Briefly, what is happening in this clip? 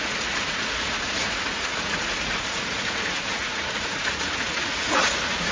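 Steady hiss of light rain.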